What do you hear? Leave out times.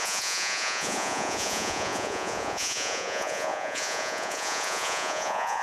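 Ball hockey play on a concrete arena floor: repeated sharp clacks and knocks of sticks hitting the plastic ball, the floor and the boards, with players' indistinct shouts and calls throughout.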